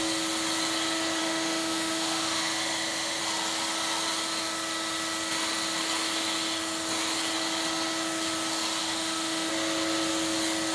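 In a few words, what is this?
vacuum cleaner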